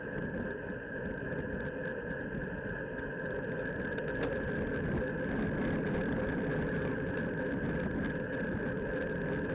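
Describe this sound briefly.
Wind and road noise on a bicycle-mounted camera's microphone while riding at speed: a loud, steady rush with tyre hum on the asphalt, a constant high tone over it, and a few faint clicks.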